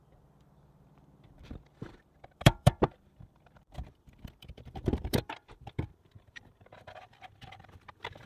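Clicks, knocks and rattles of a small grey electrical enclosure being handled and fitted onto grey one-inch conduit through its knockout, then held up against a wall. A cluster of sharp clicks comes about two seconds in, with scattered knocks after.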